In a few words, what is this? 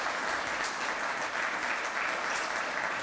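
applause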